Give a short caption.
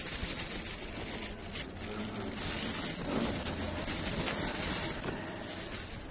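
Plastic bag rustling and crinkling as cornflour is poured out of it onto a steel plate.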